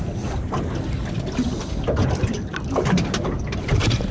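Sea lapping against a small aluminium boat's hull, with wind on the microphone and scattered light clicks and knocks from handling a spinning rod and reel. A louder cluster of knocks comes near the end.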